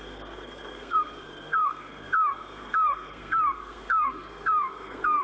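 Philippine trogon calling: a series of eight evenly spaced short notes, each falling in pitch, a little under two a second. A steady high tone runs behind them.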